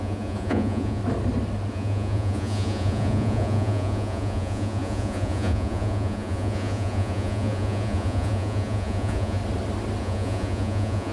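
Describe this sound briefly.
Automated assembly cell of Epson SCARA robot arms and pneumatic tooling running: a steady low machine hum with sharp clicks and clacks now and then.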